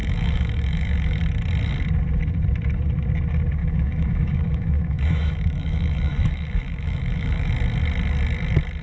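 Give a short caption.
Steady wind rumble buffeting the microphone of a camera moving along a path.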